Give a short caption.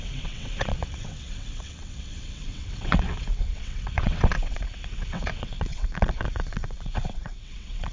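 Skis running over snow: a steady low rumble and scraping hiss, broken by frequent sharp knocks and clatter as the skis hit bumps.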